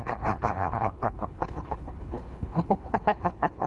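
A person's voice making rapid, staccato cackling sounds, about seven a second at first, then sparser and choppier.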